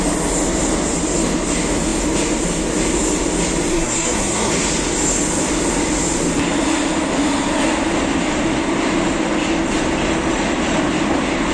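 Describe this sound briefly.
Moscow Metro 81-760 subway car accelerating.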